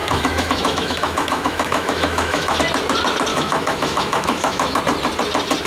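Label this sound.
toner bottle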